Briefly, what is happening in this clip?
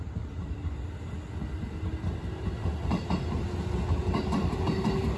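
A JR 211 series electric multiple unit passing, with a hum that rises steadily in pitch.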